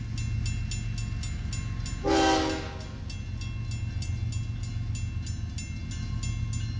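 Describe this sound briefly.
Iowa Interstate GE ES44AC diesel locomotive approaching with a low engine rumble, sounding its air horn.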